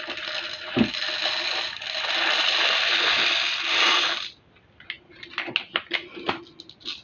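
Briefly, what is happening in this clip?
Small two-hole glass beads pouring from a plastic bag into a clear plastic storage tube.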